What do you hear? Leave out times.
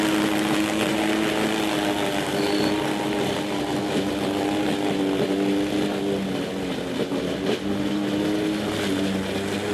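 DeWalt FlexVolt cordless battery push mower running with its blade cutting grass.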